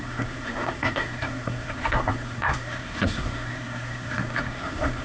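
Scattered soft taps and clicks of small objects being handled, about a dozen, over a faint steady low hum.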